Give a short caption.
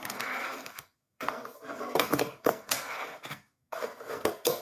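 Fingerboard wheels rolling over plywood, with sharp clacks as the board pops and lands on a homemade cardboard stair set. It comes in a series of short runs cut off by sudden brief silences.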